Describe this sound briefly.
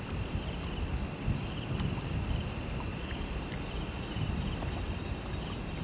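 Night chorus of crickets.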